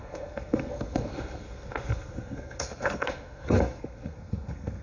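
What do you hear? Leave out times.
Irregular clicks and light knocks of metal parts and tools being handled while fitting parts to an electric scooter's seat.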